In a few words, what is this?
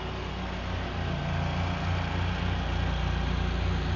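engine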